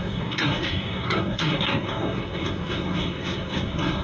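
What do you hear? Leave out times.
Sharp metallic clicks and taps from the latch hardware of an aluminium sliding screen door being worked by hand.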